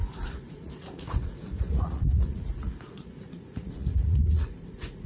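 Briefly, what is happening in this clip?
Fabric rustling and brushing as a lined cloth purse is worked right side out by hand, with about five soft low thuds spread through it as the bag and hands bump the table.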